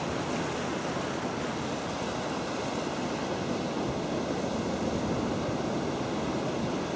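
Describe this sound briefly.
Rough sea surf: waves breaking in a steady, unbroken rush, with wind on the microphone.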